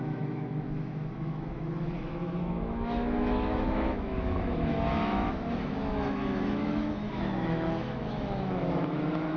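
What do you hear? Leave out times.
Several production-based circuit race cars running in a close pack, their engines revving up and down at once through gear changes and corners, with pitches rising and falling over one another as they pass.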